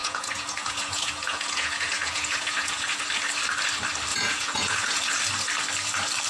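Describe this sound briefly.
Pork kikiam sizzling as they fry in hot oil in a frying pan.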